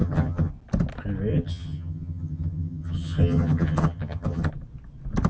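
Computer keyboard being typed on: irregular runs of keystroke clicks. Two short bits of voice come in between, about a second and a half and three seconds in.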